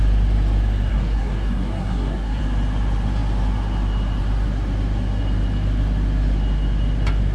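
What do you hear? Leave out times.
Diesel trains idling at a station platform.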